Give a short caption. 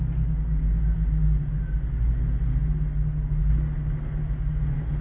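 Jeep Wrangler engine idling steadily while stopped, heard from inside the cab.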